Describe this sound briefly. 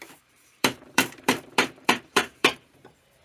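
Mallet knocking on the alloy clutch-side cover of a Tomos A3 moped engine to break it free from the crankcase: sharp blows in twos and threes.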